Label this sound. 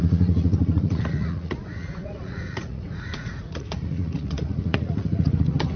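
knife chopping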